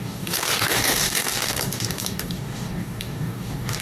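Clear plastic bag of beads crinkling as it is handled and turned in the hand, a crackling burst of about a second and a half starting about half a second in, and a shorter one near the end.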